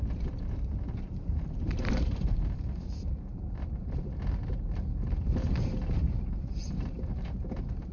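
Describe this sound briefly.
Road noise heard inside a camper van driving on a bumpy sand-covered road: a steady low rumble from the tyres and body, broken by occasional knocks and rattles as the van goes over bumps.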